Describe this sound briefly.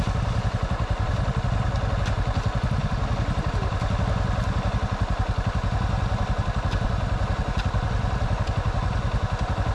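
Motorcycle engine running steadily.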